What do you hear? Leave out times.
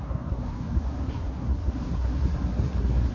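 Steady low rumble of New Shepard's BE-3 hydrogen-oxygen rocket engine firing during ascent, with a faint steady hum under it.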